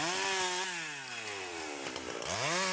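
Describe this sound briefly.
Husqvarna 390 XP two-stroke chainsaw cutting through teak limbs.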